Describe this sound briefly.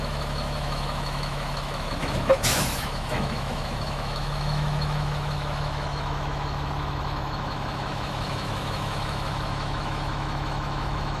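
Diesel engine of a 2006 Sterling LT8500 plow truck idling steadily.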